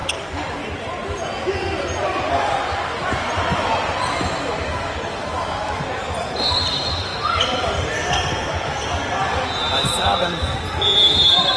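Gym hubbub: many voices chattering in a large echoing hall, with a basketball bouncing on the hardwood floor. A couple of high, steady squeals come in the second half.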